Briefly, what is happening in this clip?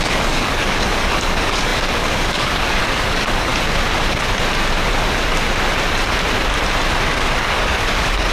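Steady rain falling: a dense, even hiss with many small drop ticks.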